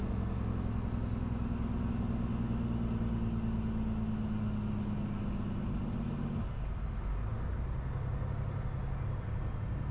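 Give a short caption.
Kenworth W900L diesel engine heard from inside the cab under way, with road noise.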